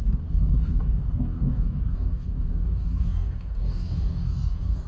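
Car cabin noise while driving: a steady low rumble of engine and road noise.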